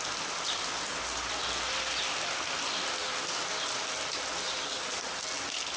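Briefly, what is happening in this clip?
Steady rain falling, with many small drop ticks scattered throughout.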